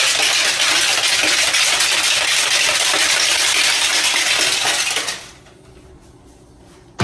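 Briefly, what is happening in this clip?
Sounds of mixing a pre-workout drink: a run of sharp plastic clicks and knocks from handling the tub, scoop and shaker bottle.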